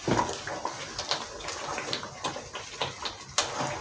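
Wooden spoon stirring thick, sticky halwa in a pot, faint scraping with a few light knocks against the pot; the halwa is thickening as it cooks.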